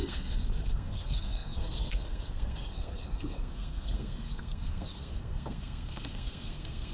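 Wind buffeting the microphone as a steady low rumble, with many birds chirping in quick, high calls over it.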